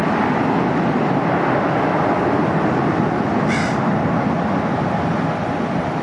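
Airbus A330-300's twin Pratt & Whitney PW4000 turbofans at takeoff thrust as the airliner climbs out, a steady rush of jet noise that eases slightly near the end as it draws away.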